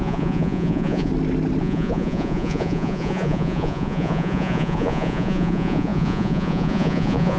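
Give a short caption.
A steady low engine hum over a haze of wind and water.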